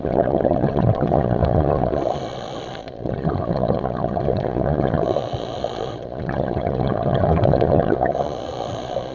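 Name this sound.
breathing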